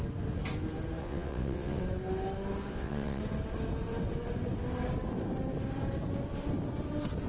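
Mumbai suburban EMU local train pulling out and accelerating: the motors' whine rises in pitch in steps over a steady rumble of the wheels. A short high beep repeats about three times a second and stops about five and a half seconds in.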